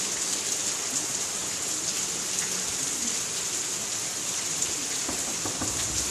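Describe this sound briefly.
Steady rain falling: an even hiss.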